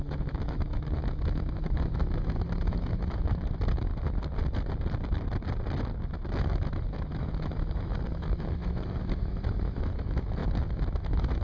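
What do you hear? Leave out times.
Motorcycle engine under way, its note climbing as it accelerates several times and dropping back, under a heavy rush of wind on the bike-mounted microphone.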